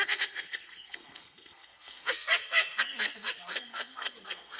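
Laughter: quick, repeated snickering giggles, getting stronger about one and a half seconds in.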